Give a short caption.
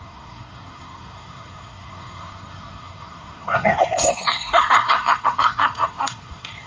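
Cardboard cereal boxes toppling one after another like dominoes along a wooden bench.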